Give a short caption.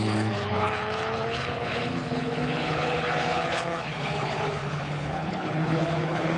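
Folkrace cars' engines revving hard and shifting gears as they race round a gravel track, with several engine notes overlapping and rising and falling in pitch.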